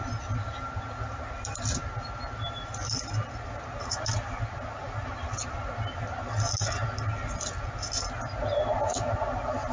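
Scattered small clicks and ticks of nest-box gravel as a peregrine falcon shuffles and settles onto her eggs. About a dozen irregular ticks over a faint steady background.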